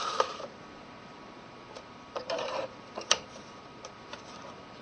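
A 5.25-inch floppy disk sliding into the slot of a Commodore 1541-II disk drive. About two and a half seconds in comes a short scrape, then a single sharp click as the drive's door lever is turned shut, followed by a few faint ticks.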